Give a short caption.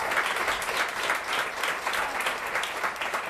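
Audience applauding.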